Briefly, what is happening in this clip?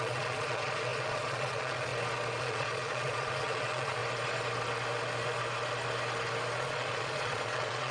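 Early 20th-century watchmaker's pinion cutting engine running steadily with no work in it, not cutting a pinion: a constant hum with many steady tones from its drive and spindles.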